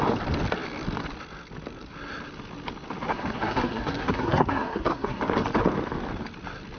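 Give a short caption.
Trek Rail electric mountain bike riding fast downhill over a rough dirt and stone trail: tyres crunching and skidding over dirt, with frequent knocks and rattles from the bike over the bumps.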